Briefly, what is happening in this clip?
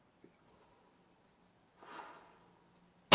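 Body-sound performance.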